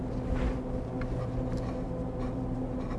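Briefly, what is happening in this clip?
A steady mechanical hum, with a few faint clicks and light scrapes as the robot arm's plastic side cover is pried loose with a hand tool.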